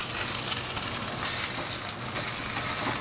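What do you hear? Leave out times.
Parboiled whole potatoes sizzling steadily in hot fat in a stainless steel sauté pan on a gas burner, being browned before they go into the oven.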